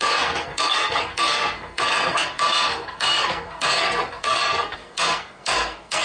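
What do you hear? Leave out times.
Hammer blows on a heated metal rod clamped in a bench vise, bending it to shape while hand forging a door handle.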